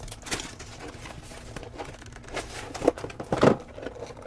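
Cardboard box and its paper and plastic packaging being handled as the box is opened: irregular rustling and crinkling, with two louder rustles about three and three and a half seconds in.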